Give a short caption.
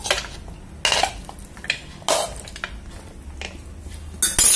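Metal spoon knocking and scraping against a plate while spooning out and spreading mixed Kurkure chaat. It is a string of separate clinks.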